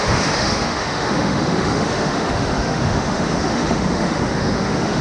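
Ocean surf breaking and washing over rocks below, a steady rushing noise, with wind buffeting the microphone.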